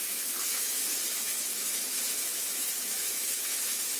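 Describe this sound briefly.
Bacon-wrapped steak frying in a small cast iron skillet: a steady sizzle.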